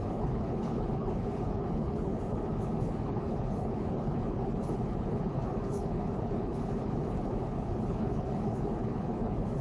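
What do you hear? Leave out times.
Steady cabin noise of an Airbus A350-900 in cruise: an even, low rush of airflow and engine noise, with a few faint clicks.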